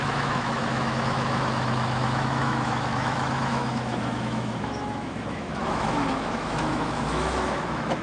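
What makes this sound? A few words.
bus engine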